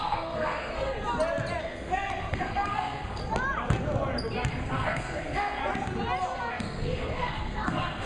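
A basketball being dribbled on a hardwood gym floor during play, with many short, high sneaker squeaks from players moving on the court, in a reverberant gym.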